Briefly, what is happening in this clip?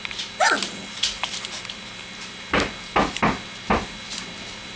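Three-week-old golden retriever puppies play-fighting.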